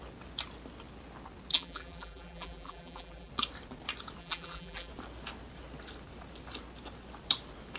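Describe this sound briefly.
Close-miked chewing of chili eaten with soft bread: a steady run of wet mouth clicks and smacks.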